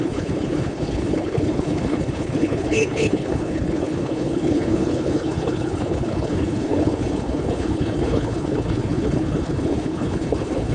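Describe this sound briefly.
A 250cc Lida ATV's engine running steadily under way.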